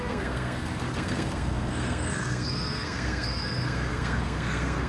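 A steady low rumble, with a few short, thin, high bird chirps between about two and five seconds in.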